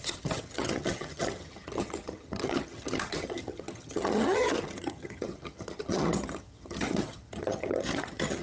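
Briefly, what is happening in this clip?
Fabric and translucent plastic lining of a camera/FPV backpack crinkling and rustling as gear is pressed into its lid pocket, with many short rustles and knocks.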